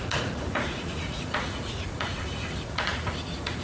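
Chalk writing on a chalkboard: faint scratchy strokes broken by sharp, irregular taps as the chalk meets the board.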